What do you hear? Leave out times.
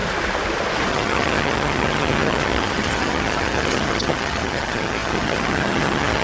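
Jeep Gladiator Rubicon driving through a muddy water crossing, its tyres pushing and splashing through the water, with a steady low engine rumble underneath.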